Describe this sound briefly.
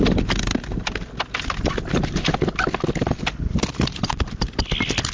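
A long steel bar being driven and levered into a boat's rotted transom plywood and surrounding fiberglass, giving many irregular sharp knocks, cracks and scrapes as the rotten wood breaks out.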